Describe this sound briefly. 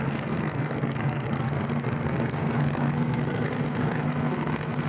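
Supercharged drag-racing engines running loud and rough.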